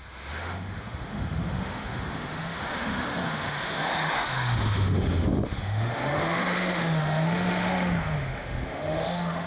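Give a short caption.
Volvo XC70 D5's five-cylinder turbodiesel revving up and down again and again as the all-wheel-drive car pushes through mud and water.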